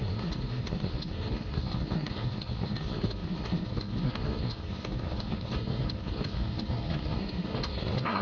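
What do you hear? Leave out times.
Heavy rain on a car's windshield and roof, heard from inside the car: a steady wash of many small drop hits over a constant low rumble.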